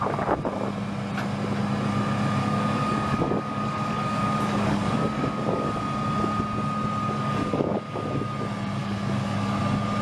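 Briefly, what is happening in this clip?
John Deere 270 excavator's six-cylinder turbo diesel running steadily, with a steady high whine over it and occasional sharp knocks.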